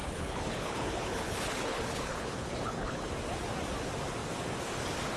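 Steady rush of wind and choppy sea water, with wind buffeting the microphone.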